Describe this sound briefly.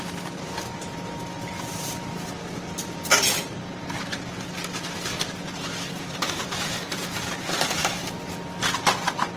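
Water boiling in a stainless steel pot, bubbling steadily, with a few short sharp clicks and knocks as dry fettuccine is dropped in and taps against the pot.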